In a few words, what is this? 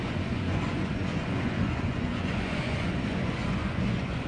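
freight train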